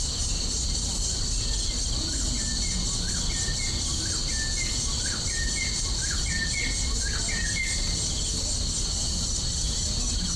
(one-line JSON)
{"title": "Maweni Farm, Soni, nr Lushoto, Tanzania - behind the house - inhabited landscape 2", "date": "2011-12-08 18:00:00", "latitude": "-4.86", "longitude": "38.38", "altitude": "1284", "timezone": "Africa/Dar_es_Salaam"}